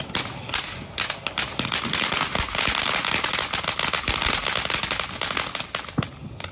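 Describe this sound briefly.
Consumer firework fountains spraying, with a steady hiss and dense, rapid crackling.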